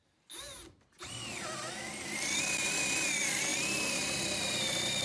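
Power drill boring a paddle (spade) bit through a 2x4. The motor gives a short blip, then runs steadily with a wavering whine, and the sound grows louder about two seconds in as the bit cuts into the wood.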